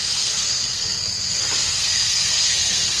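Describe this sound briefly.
Steady outdoor forest ambience: a continuous high insect drone over a low rumble.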